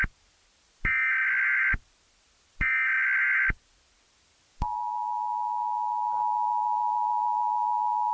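Emergency Alert System tones: three short, harsh data bursts of the SAME header, then, about four and a half seconds in, the steady two-tone EAS attention signal starts and holds.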